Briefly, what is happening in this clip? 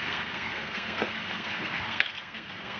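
Steady hiss of light drizzle falling.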